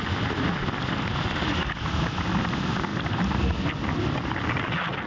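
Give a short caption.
Steady rush of wind on the microphone together with the running noise of a moving vehicle, loud and unbroken.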